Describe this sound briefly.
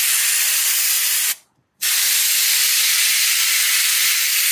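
An air-powered spray glue gun hisses loudly as it sprays contact adhesive onto an upholstered door panel.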